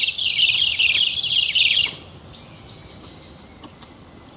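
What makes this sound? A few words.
birds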